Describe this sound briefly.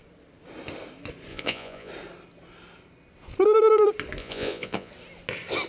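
Paintball fire.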